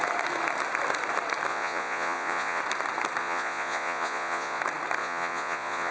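Wedding congregation applauding: many hands clapping in a steady, dense patter.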